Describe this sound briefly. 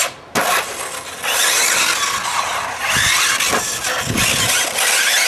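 Brushless electric RC cars running laps on a track, their high-pitched motor whine and tyre squeal swelling and fading as they pass.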